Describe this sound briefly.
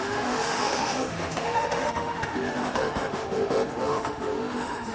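A car drifting with its engine revving up and down and its tyres screeching on the asphalt.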